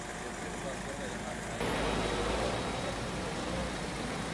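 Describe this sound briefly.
Car engines running in street traffic, with people talking in the background.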